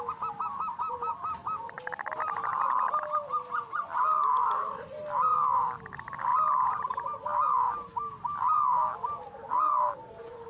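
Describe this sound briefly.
Zebra dove cooing over and over.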